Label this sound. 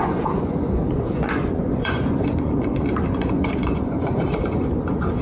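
glassware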